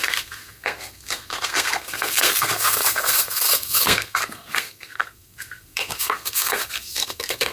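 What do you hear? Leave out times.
Plastic bag of a die-cut paper sticker pack crinkling and tearing as it is opened by hand, in irregular rustles and rips.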